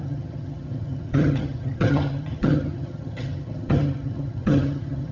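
A basketball bouncing on a concrete driveway: five sharp bounces in an uneven rhythm, starting about a second in.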